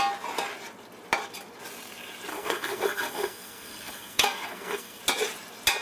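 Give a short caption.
Perforated steel ladle stirring and scraping through onions and ginger-garlic paste frying in oil and ghee in an aluminium pot, with about five sharp clanks of metal on the pot. The mix sizzles steadily throughout, starting as a splash of water goes into the hot oil.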